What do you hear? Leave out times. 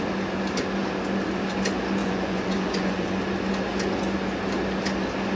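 Weight-driven 3D-printed plastic pendulum clock ticking steadily.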